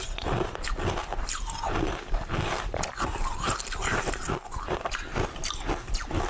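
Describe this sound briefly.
Ice with basil seeds set in it being bitten and crunched, with rapid crackling and cracking that goes on without a break.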